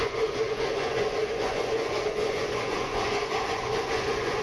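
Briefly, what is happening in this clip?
Narrow-gauge steam train running, heard from a passenger carriage, with the steady clatter of its wheels on the rails.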